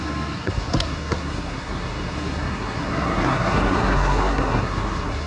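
A steady, engine-like low hum, with a few light clicks about a second in and a louder rush of noise that swells and fades in the middle.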